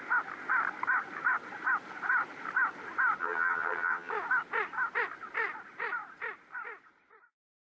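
Ring-necked duck calling: a rapid series of short, repeated calls, about three a second, growing fainter and stopping about seven seconds in.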